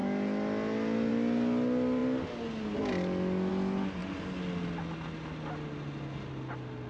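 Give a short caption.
K-swapped Honda Civic's inline four-cylinder engine heard from inside the cabin while driving.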